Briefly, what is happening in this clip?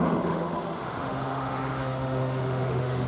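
Aircraft engines passing overhead in a run of cut-together clips.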